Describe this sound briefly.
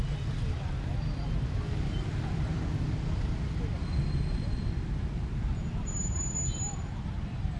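Busy road traffic, cars and motorbikes passing, as a steady low rumble with the murmur of passersby' voices.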